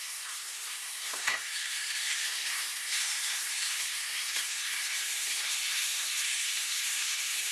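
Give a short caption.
Beef mince sizzling in hot beef dripping in a frying pan.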